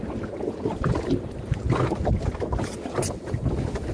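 Wind on the microphone as an irregular low rumble, with scattered short knocks and crackles. The loudest knock comes about two and a half seconds in.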